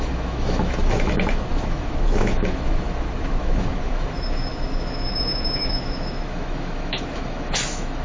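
Solaris city bus heard from the driver's cab as the doors close at a stop: a clatter, then a sharp burst of air hiss about two and a half seconds in, over the low running of the engine. A steady high beep sounds for about two seconds, and a click and a short air hiss follow near the end.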